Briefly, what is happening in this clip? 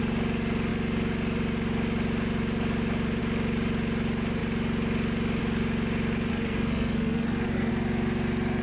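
SH15000EX 9 kVA generator's engine running steadily.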